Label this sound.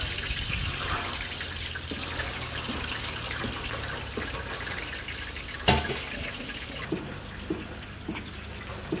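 dripping juices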